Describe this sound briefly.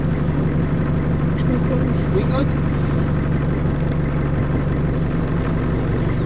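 Safari vehicle's engine running steadily on a game drive.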